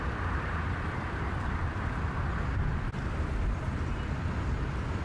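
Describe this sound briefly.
Land Rover Discovery 2 running steadily: a low engine rumble under a continuous hiss of road or wind noise.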